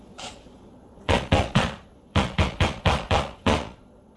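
A glass measuring cup with flour in it knocked repeatedly to loosen the flour: three quick knocks, a short pause, then about six more, roughly four a second.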